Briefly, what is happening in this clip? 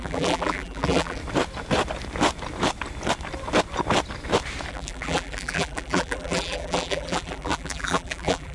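Close-miked eating.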